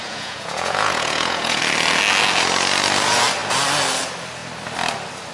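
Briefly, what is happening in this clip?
Racing three-wheeler ATC engines revving hard on a dirt motocross track.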